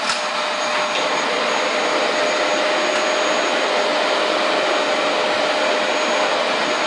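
Dyson canister vacuum cleaner running steadily with a constant whine over its rushing airflow, with a brief knock about a third of a second in.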